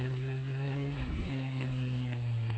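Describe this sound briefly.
BMW S 1000 RR's inline-four engine under way on the road.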